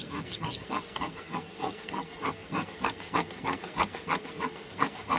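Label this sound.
bee smoker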